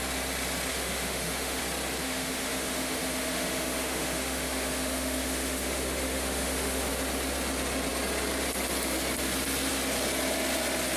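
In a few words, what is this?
excavator engine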